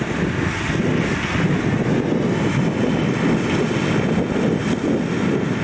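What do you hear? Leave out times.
Claas Lexion 770 Terra Trac combine harvesting corn with its 8-row corn picker header: engine and threshing machinery running as one loud, steady noise.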